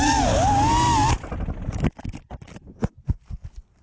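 5-inch FPV racing quadcopter's brushless motors (Velvet 2206 2300KV) whining, the pitch swooping up and down with the throttle, over rumbling wind noise. About a third of the way in the sound cuts off abruptly, leaving scattered quiet clicks and taps.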